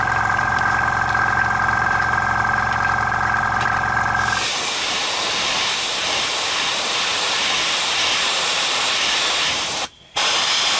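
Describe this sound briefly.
Airbrush spraying paint: a steady hiss of air.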